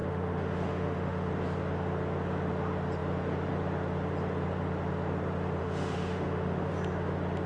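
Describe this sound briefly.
Diesel train engine idling steadily with an even low hum that does not rise or fall, with a few faint ticks and clicks over it.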